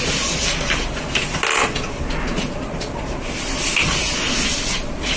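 Light clicks and taps of small number tiles being picked up and set down in a row on a board, with one louder brief knock about one and a half seconds in.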